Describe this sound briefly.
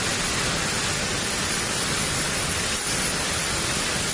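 CNC router spindle cutting a wooden board, a steady loud cutting hiss from the bit with a few brief dips.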